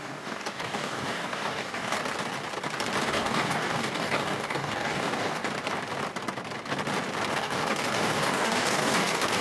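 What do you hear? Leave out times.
Steady rain falling, a dense patter of drops that grows gradually louder.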